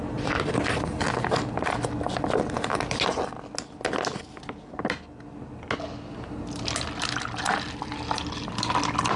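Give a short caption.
Plastic crinkling and ice clicking as a coffee pouch and a plastic cup of ice are handled.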